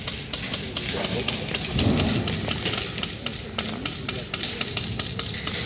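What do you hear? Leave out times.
Airsoft guns firing: many sharp clicks, often in quick runs.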